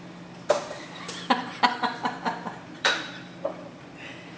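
A quick run of sharp clinks of ice cubes and bar glassware, about ten over three seconds, as a drink is built on the rocks.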